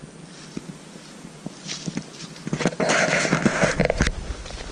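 Footsteps through dry fallen leaves, quiet at first, then a louder stretch of rustling, crackling steps from about halfway until shortly before the end.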